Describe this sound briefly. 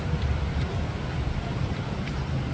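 Steady rushing roar of whitewater rapids, an even continuous noise with a deep rumble underneath.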